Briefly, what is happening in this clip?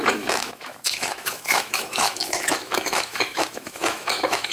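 A person chewing food with the mouth closed, close to the microphone: a dense run of small clicks with a few brief pauses.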